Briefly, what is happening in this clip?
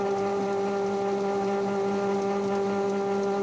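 Chinese mini lathe running steadily with its chuck turning at about 300 rpm: an even motor and gear whine, with a thin high whine above it and no change.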